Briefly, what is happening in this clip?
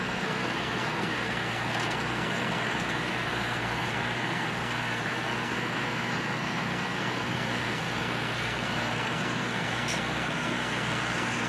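Mahindra 475 tractor's four-cylinder diesel engine running steadily, driving the hydraulics of a rear-mounted backhoe as it digs and lifts soil.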